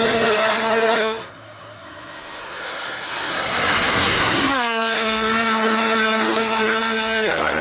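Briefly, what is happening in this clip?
Several Rally1 rally cars, among them a Hyundai i20 N Rally1, driven flat out past one after another on a snow stage. Their turbocharged four-cylinder engines rev high with gear changes, and the pitch drops as each car goes by.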